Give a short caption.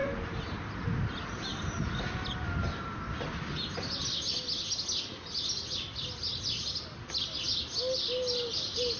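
Birdsong.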